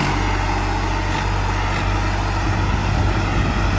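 Swaraj 963 FE 4WD tractor's three-cylinder diesel engine running at full throttle under heavy load, pulling a three-bottom plough in high second gear. It makes a steady low drone.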